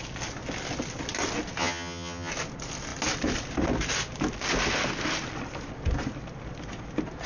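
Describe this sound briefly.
Hands handling and opening a cardboard collectible mini-helmet box: irregular knocks and rubbing of cardboard and plastic.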